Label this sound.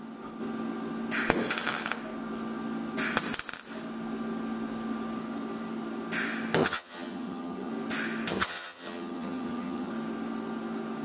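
welder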